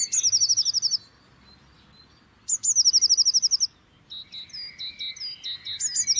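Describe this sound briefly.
Blue tit singing.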